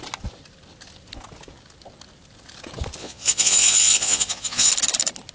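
Hand ratchet clicking in quick runs as the bolt and nuts holding a new water pump are run down: faint taps for the first few seconds, then three short bursts of rapid clicks starting about halfway through.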